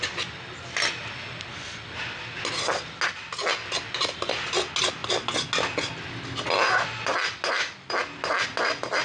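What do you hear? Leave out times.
A steel spoon stirring a thick curry masala in a metal pan, scraping over the pan's bottom.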